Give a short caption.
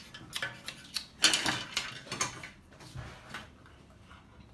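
Pencils tapping and scratching on paper laid on a glass tabletop.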